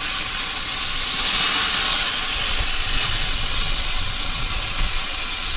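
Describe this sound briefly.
Tomahawk steak sizzling on a hot charcoal grill grate, a steady hiss.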